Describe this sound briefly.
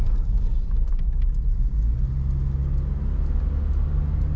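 Car interior noise while driving: a steady low rumble of engine and tyres, with the engine's hum shifting in pitch and fading in and out a few times as speed changes.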